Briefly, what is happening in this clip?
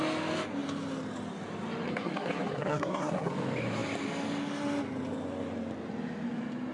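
Several V6 enduro race cars running together on a short oval, their engines overlapping and rising and falling in pitch as the pack laps and passes.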